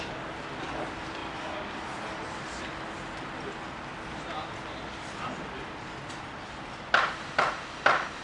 Church Ln, Belfast, UK - Church Lane
Recording in front of two bars which are now closed/closing (Bullitt - closed and Bootleggers - closing), at Bootleggers they were removing outdoor terrace fencing, multiple tools being used (hammers, drills, etc…), and a few passerby. Beginning of Lockdown 2 in Belfast.